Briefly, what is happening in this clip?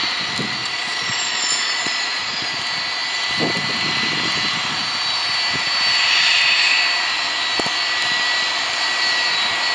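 Jet airliner engine noise: a steady hiss with a thin, high whine.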